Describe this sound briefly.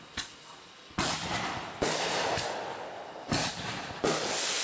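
Aerial fireworks bursting.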